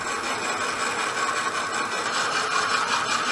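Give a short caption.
A cutting tool scraping into a bowl blank spinning on a Grizzly wood lathe, a steady rasping cut over the lathe's running.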